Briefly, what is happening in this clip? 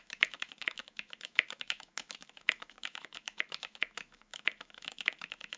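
Typing on a mechanical keyboard: an E7-V2 gasket-mount 75% board with lubed Tealios V2 linear switches on an aluminium plate and GMK doubleshot ABS keycaps.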